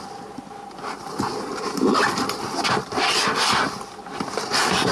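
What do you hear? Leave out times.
Hands handling an open leather shoulder bag and rummaging in its cloth-lined pockets.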